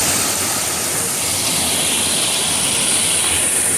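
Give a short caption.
Steady rush of a rocky mountain stream cascading over boulders into a pool.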